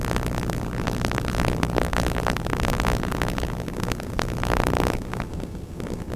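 Steady background static and hiss with scattered crackle. There is no distinct sound source.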